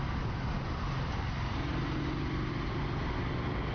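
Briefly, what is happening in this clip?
Motorcycle engine running steadily while riding, with wind and road noise rushing past.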